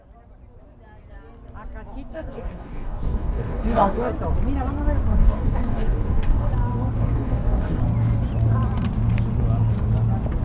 Pacífico Puente Abierto - Transecto - Huerto Adelfas